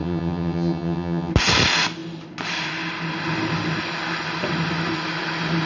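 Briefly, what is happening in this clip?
TIG welding arc from a MultiPro TIG315AD welder with pulse switched off.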